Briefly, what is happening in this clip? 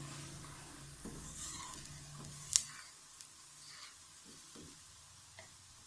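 Dark-browned onions and a little added water sizzling in oil in a karahi as a spatula stirs them.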